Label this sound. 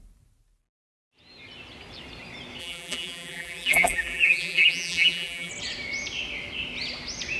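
birds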